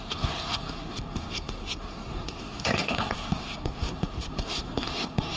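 Hands pressing, patting and flattening sticky freshly pounded mochi dough, with scattered clicks and taps, a quick cluster of sharp clicks about three seconds in, and a few soft thumps near the end.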